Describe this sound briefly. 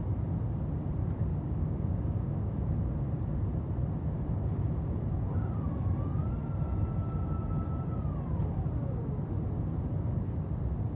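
Steady roar of cabin noise inside an Airbus A350 on approach with its landing gear down, from its Rolls-Royce Trent XWB engines and the airflow.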